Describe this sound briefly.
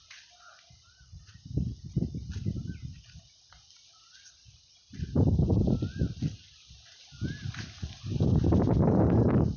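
Wind buffeting the phone's microphone in irregular gusts.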